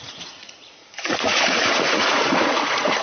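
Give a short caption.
A black Labrador wading into a pond, its legs splashing through the shallow water.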